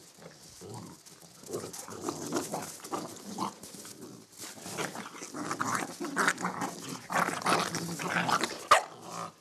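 Samoyed puppies and their mother growling in rough play, with short calls coming thick and fast from about one and a half seconds in.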